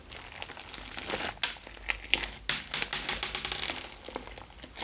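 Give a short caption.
Hands squishing and kneading a thick mass of slime, giving irregular sharp pops and crackles.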